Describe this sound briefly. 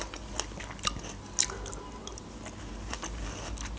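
Close-miked mouth sounds of a person chewing a forkful of soft layered cake with closed lips: irregular small clicks and smacks.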